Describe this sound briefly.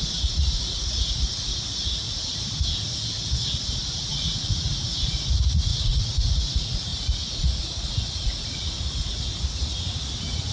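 Steady high-pitched chorus of summer insects.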